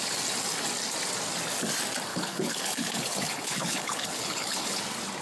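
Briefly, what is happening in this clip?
A German Shepherd splashing in a shallow plastic kiddie pool, pawing and snapping at the water, in two spells.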